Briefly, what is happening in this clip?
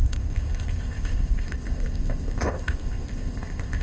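Red fox cub eating from a ceramic plate.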